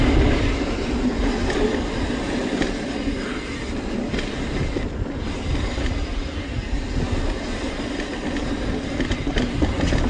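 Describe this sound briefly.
A Polygon Siskiu N7 full-suspension mountain bike rolling fast down dirt singletrack: knobby tyres running on the dirt and the bike's chain and frame rattling over bumps, with heavy wind rumble on the microphone.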